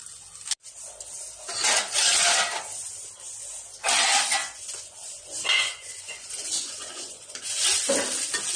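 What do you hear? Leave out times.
A metal spatula scraping and turning eggplant slices in a small pan, in about six short bursts, over the sizzle of the slices frying in oil.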